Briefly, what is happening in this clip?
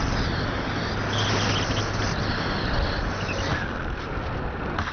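Wind rushing over a radio-controlled model airplane's onboard camera as it glides low and settles onto a lake, with the steady hum of its propeller motor underneath.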